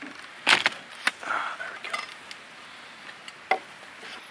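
Metal pie iron clacking and knocking as it is opened and toasted mountain pies are shaken out onto a paper plate: a handful of sharp clacks and taps, the loudest just under a second in, with a short scrape soon after.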